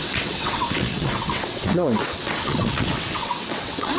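A brief exchange of speech over low outdoor background noise, with a man's short answer, "No," about two seconds in.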